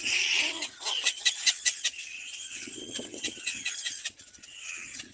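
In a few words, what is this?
cormorant chick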